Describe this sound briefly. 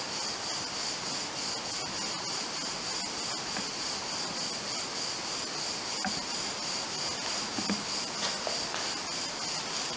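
Crickets chirping in a steady, continuous high trill.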